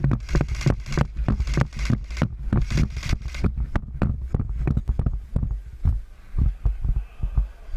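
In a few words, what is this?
footsteps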